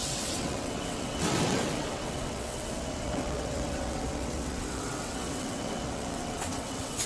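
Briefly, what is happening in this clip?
Laser tube cutting machine running.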